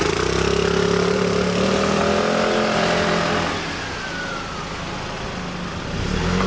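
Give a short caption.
Motor traffic at a railway level crossing.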